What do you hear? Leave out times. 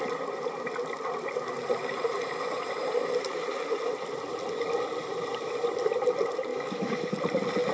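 Underwater ambience recorded on a camera: a steady watery rushing.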